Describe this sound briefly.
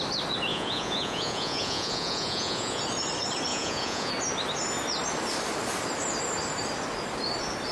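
Small songbirds singing and chirping.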